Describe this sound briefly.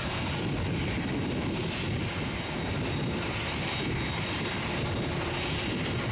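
Airliner engines running loudly and steadily as a dense rushing noise.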